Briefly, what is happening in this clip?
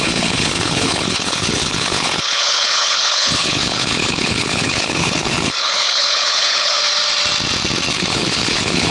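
Angle grinder with an abrasive disc cutting grooves into a metal rod.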